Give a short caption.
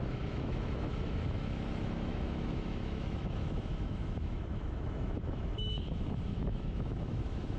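Motorcycle engine running steadily while riding, with wind rushing over the microphone.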